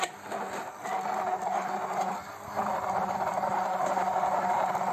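Electric immersion blender running in a glass jar of homemade chocolate spread, its motor giving a steady hum that grows louder about halfway through as it blends in added oil to thicken the mixture.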